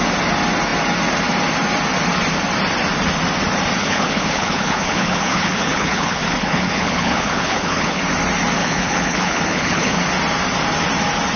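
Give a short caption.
Steady rushing noise of bulk washed salt pouring from a ship loader's chute onto a heap in a ship's hold, with the loading machinery running under it as a faint steady tone.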